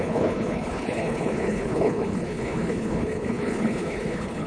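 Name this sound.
train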